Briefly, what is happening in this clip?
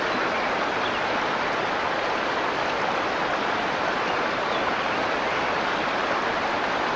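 Steady rush of a mountain creek's flowing water, even and unbroken throughout.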